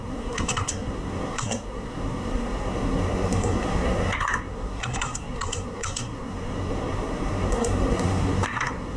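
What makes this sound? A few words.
computer keyboard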